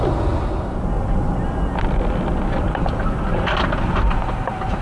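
Steady low rumble of a car's road and engine noise heard from inside the cabin by a dashcam while driving, with a few short sharp clicks in the middle.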